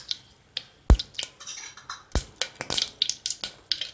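Mustard and ajwain seeds spluttering in hot oil in a pressure cooker during tempering: irregular sharp pops, a handful of them loud, with fainter crackling between.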